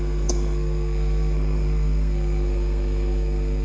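Steady electrical mains hum on the broadcast audio, with a single faint click about half a second in.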